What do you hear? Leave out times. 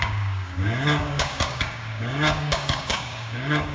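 Mercedes A45 AMG's turbocharged 2.0-litre four-cylinder through an Armytrix aftermarket exhaust, revved in quick blips from idle, about six of them. Each rev falls back with a rapid crackle of sharp pops from the exhaust.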